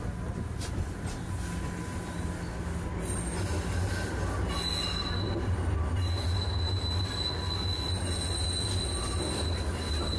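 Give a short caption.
Toronto Rocket subway train running, heard inside the car: a steady low rumble, with the steel wheels squealing on the rails.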